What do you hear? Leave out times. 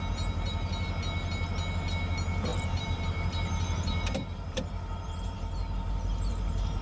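Freight train running by: a steady low rumble with a regular pulse.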